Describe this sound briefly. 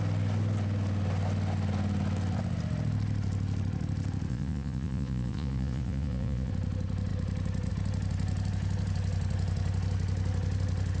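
Polaris RZR side-by-side's engine running at low revs, its note wavering under light throttle for the first part.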